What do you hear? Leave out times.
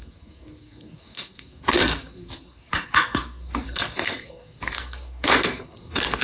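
Hard plastic toy doctor-kit pieces being handled: scattered light clicks and knocks as pieces are picked up, tapped and fitted together.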